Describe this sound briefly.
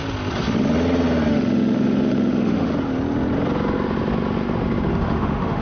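A small vehicle engine running, its revs rising and falling again and again as the throttle is opened and closed.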